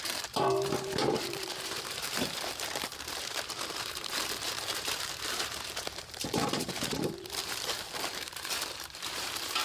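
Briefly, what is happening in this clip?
Plastic instant-noodle packets crinkling and rustling as several people tear them open and shake out the dried noodle blocks.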